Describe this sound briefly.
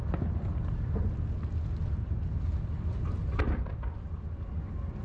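Aerial fireworks display.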